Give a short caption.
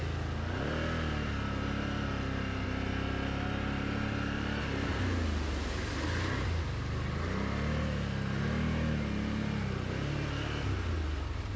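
Can-Am Renegade XMR 1000 ATV's V-twin engine revving up and down as it drives through flooded mud and standing water.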